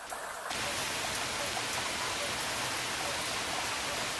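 Light rain falling, a steady even hiss of drops on the surroundings.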